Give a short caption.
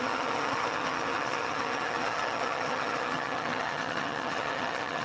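Metal lathe running under a cut, its motor and gears whining steadily while the carriage feeds the cutter along.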